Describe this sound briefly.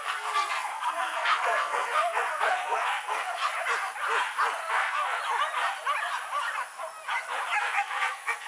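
A pack of hunting dogs barking and yelping all at once, many short calls overlapping in a dense, continuous chorus.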